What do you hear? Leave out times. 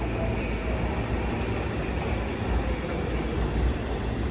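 Subway train's running noise as it pulls away down the tunnel from an underground station: a steady low rumble.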